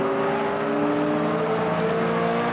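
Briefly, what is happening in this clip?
Several cars lapping a race circuit, their engines running hard: overlapping engine notes keep rising in pitch as the cars accelerate.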